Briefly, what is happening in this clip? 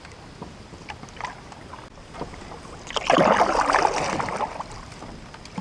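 Canoe paddle strokes on calm water.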